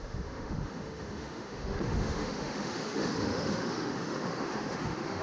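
Small waves washing and splashing over the jetty's rocks, with wind buffeting the microphone. The surge of water grows louder about one and a half seconds in.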